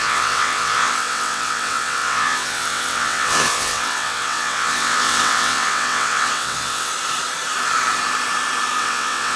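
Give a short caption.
Hair dryer running steadily.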